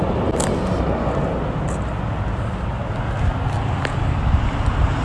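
Steady low engine rumble, with wind on the microphone and a few light clicks.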